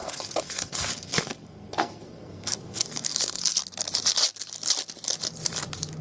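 Plastic shrink-wrap and a foil card-pack wrapper crinkling and crackling irregularly as they are handled and torn open; it dies down about four and a half seconds in, leaving a faint low hum.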